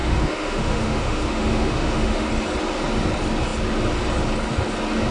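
A 2015 Hyundai Accent's engine running with its air conditioning switched on, giving a steady, even drone with a low hum.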